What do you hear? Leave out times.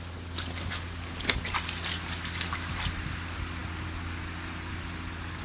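Small waves washing and lapping over a seaweed-covered rock ledge, a steady hiss of moving water over a constant low hum.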